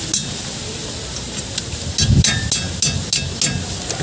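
Sharp metal clinks of pliers and a hand tool working at the axle nut on a wheel hub. One clink comes about half a second in, then a quick run of about eight clinks, some with a brief metallic ring.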